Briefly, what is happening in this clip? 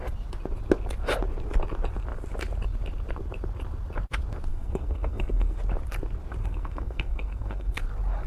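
Close-miked eating of a chocolate mousse cake off a spoon: soft chewing and wet mouth sounds with frequent small, irregular clicks and crunches. A steady low hum runs underneath.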